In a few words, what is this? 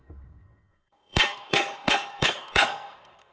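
revolver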